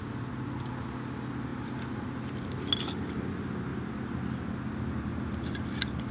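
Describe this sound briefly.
Traxxas TRX-4M small-scale RC crawler's electric motor and gears humming steadily as it crawls over a pile of broken tiles, with the shards clinking and scraping under its tyres.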